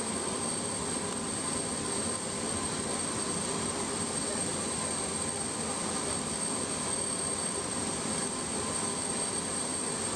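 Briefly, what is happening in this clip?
Aircraft turbine running steadily on the ground: a constant rush with a high, unchanging whine on top.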